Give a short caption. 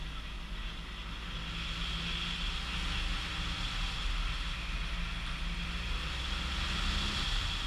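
Motorcycle engine running steadily under load on a climb.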